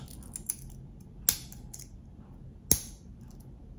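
Light metallic clicks of a stainless steel watch bracelet and its clasp being handled, the links knocking together; two sharper clicks come about one and a half seconds in and near three seconds in.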